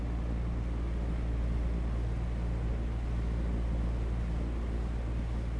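A steady, low droning hum that holds at one level throughout.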